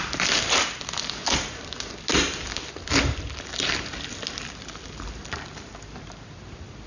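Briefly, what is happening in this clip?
Hands kneading, pressing and folding a big lump of glossy slime packed with foam beads, giving dense, irregular crackles, pops and squishes.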